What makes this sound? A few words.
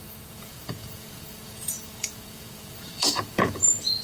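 hand tools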